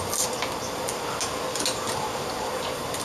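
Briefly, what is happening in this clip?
Hands pressing and smoothing a piece of black tape over a wire at the corner of an LCD panel's metal back frame: a few brief scratchy rustles and light clicks over a faint steady hum.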